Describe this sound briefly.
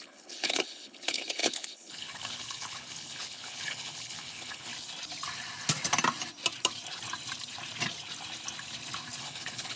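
Dishes clinking and knocking as they are gathered at a kitchen sink.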